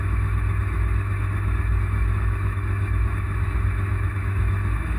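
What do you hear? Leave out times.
Pulling tractor's engine heard up close from its roll cage, running loud and hard.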